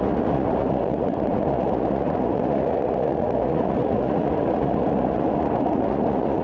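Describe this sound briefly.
Passenger train running along the line, heard from an open carriage window: a loud, steady rumble of wheels on the rails mixed with rushing air.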